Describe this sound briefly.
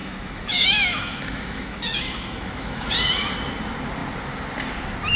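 Young tabby kitten meowing.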